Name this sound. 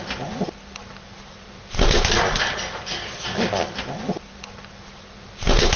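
pigeon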